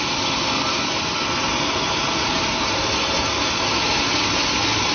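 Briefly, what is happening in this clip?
Band sawmill running steadily, its blade cutting through a teak log.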